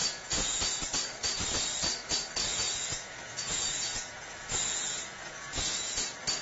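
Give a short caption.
Automatic band saw blade sharpening machine grinding the blade tooth by tooth.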